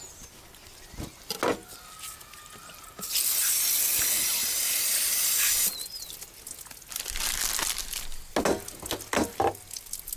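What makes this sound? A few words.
water sprayer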